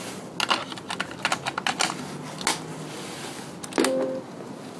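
Hands working a Sony Walkman cassette player: a run of small clicks and taps, a sharp click about two seconds in, then a clunk with a short hum as a key is pressed down and latches.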